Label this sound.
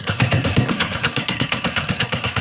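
ratchet wrench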